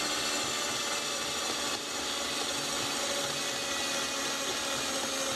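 Electric mixer running steadily, its beaters churning thick chocolate cake batter. It starts suddenly just after the opening, with a slight drop in level about one and a half seconds in.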